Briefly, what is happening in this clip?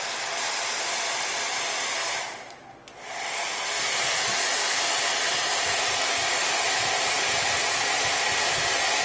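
Small handheld hair dryer blowing steadily, drying a wet watercolour painting.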